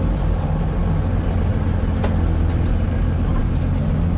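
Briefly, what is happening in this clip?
Hägglunds Bv206 tracked all-terrain carrier driving over rough ground, heard from inside the cab: a loud, steady low engine drone with the revs rising and falling a few times.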